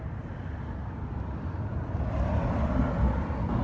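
A vehicle passing by on the road, its noise swelling over the second half and easing slightly near the end.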